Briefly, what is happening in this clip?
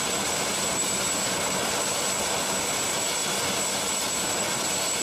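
Helicopter on the helideck with its turbine engines running and rotors turning: a steady high whine over a broad rushing noise, unchanging throughout.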